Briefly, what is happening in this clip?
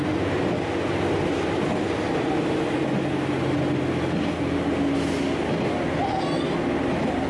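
Interior of a diesel railcar running along the line: a steady engine drone with wheel-on-rail rumble.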